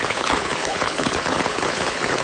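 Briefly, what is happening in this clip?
Steady rain pattering on roofs and a wet yard, a dense patter of drops.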